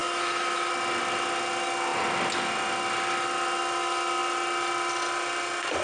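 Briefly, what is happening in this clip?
Norton hydraulic surface grinder running: a steady machine hum with several pitched tones from its motor and hydraulic pump as the hydraulic table traverses back and forth.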